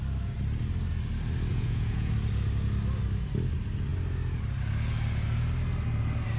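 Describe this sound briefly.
Several large touring motorcycles riding slowly around cones, their engines rising and falling in pitch as they pass close by and pull away, over a constant low rumble.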